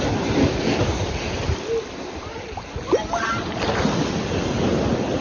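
Small sea waves washing against a stone seawall and breaking in the shallows, with wind gusting on the microphone as a loud, uneven low rumble.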